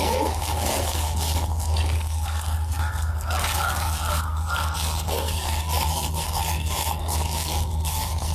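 Hands working on freshly shot squirrels: irregular rustling, crackling and small tearing sounds over a steady low hum.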